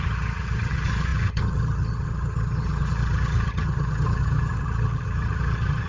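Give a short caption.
Powertrac 445 tractor's three-cylinder diesel engine running steadily as the tractor drives closer, growing gradually louder.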